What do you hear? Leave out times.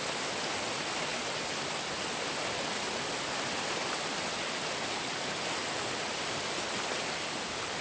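Rocky mountain stream rushing over boulders in white-water rapids: a steady, loud rush of water.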